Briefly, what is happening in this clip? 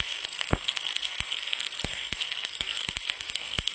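Stick (arc) welding steel.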